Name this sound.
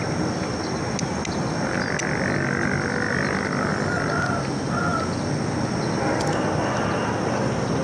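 outdoor ambience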